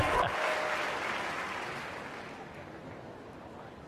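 Studio audience applause dying away over about three seconds, with a short laugh at the very start.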